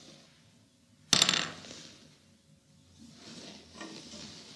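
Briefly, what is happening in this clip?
Wooden chess pieces clattering on a wooden board as a hand knocks into them.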